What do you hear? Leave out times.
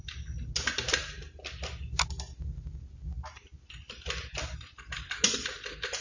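Typing on a computer keyboard.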